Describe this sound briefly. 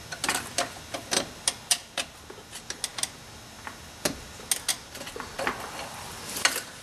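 Scattered metallic clicks and clinks of hand tools on a disc brake caliper as its Allen-head caliper bolts are worked out.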